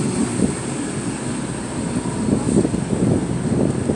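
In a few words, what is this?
urban noise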